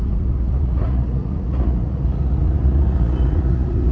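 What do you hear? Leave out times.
City street traffic: cars, buses and motorcycles running and passing, a steady low rumble.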